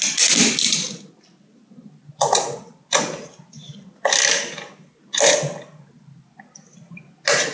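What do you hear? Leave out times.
Scattered light clicks, taps and scrapes of small metal parts and a hand tool at irregular intervals, from a badge and its screws being fitted into a motorcycle throttle body.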